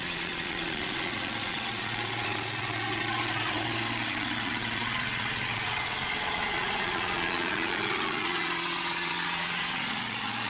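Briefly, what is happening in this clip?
A boat's engine running hard as the boat pushes through fast water rushing through a sluice gate. The engine's steady drone is laid over the loud rush of water and shifts in pitch a few times.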